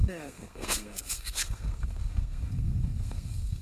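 Wind rumbling on the microphone, with a brief voice near the start and a quick run of four or five sharp rustles or clicks about a second in.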